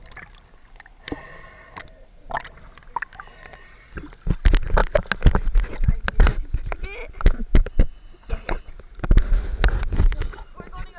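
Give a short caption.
Water sloshing and splashing around a waterproof camera as it is handled at and under the lake's surface.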